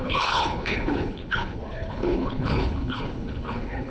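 Close-miked eating sounds: a person chewing and biting food, in a series of short bursts with the loudest about half a second in.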